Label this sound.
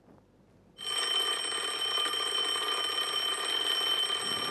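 alarm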